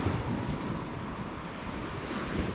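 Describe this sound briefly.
Small ocean waves breaking and washing up over the sand at the water's edge: a continuous wash of foam that swells and ebbs.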